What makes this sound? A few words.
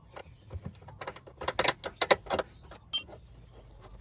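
wrench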